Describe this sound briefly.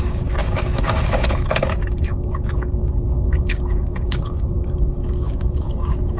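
Chewing fried fast food with the mouth close to the microphone: irregular wet mouth clicks and short crisp crunches.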